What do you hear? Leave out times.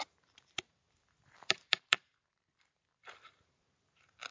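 Gloved fingers scraping and pushing gravelly soil around in a detecting scoop: irregular crunching scrapes with a few sharp clicks of grit and stones, while the dirt is searched for a tiny gold piece.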